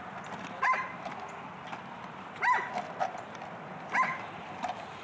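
Dog barking three single barks, about a second and a half apart, as it is held back for bite work facing the decoy.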